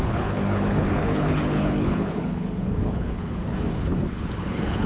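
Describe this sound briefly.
An engine running steadily, a low drone that fills the whole stretch.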